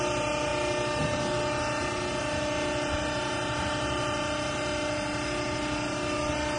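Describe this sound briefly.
Hydraulic power pack of a vertical clothes baler running with a steady hum.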